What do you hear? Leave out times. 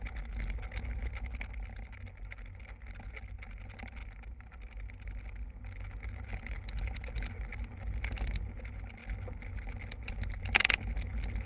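Kite buggy rolling fast over dry dirt: a steady low rumble from the wheels and the wind on the buggy-mounted microphone, with several sharp knocks from the frame along the way.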